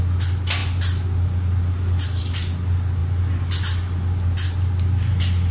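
Short swishing rustles of bed linen being handled on a hospital bed, about a dozen brief strokes at uneven intervals, over a steady low hum.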